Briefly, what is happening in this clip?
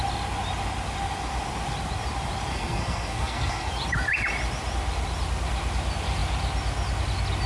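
Open-air ambience beside a railway line.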